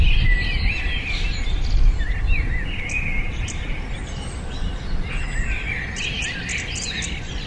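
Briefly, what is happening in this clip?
Many small birds chirping and trilling.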